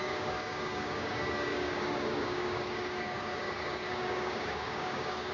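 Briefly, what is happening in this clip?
Steady road and engine noise heard from inside a moving shuttle bus, with faint whining tones that come and go.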